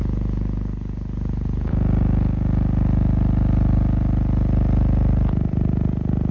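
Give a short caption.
A steady low hum with four short sharp clicks.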